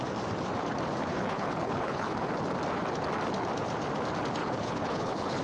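Sled sliding fast down a snowy slope: a loud, steady rush of wind on the microphone mixed with the rumble and hiss of the sled running over the snow.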